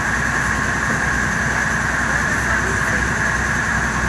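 Steady drone of a river passenger boat's engine under way, running evenly without change.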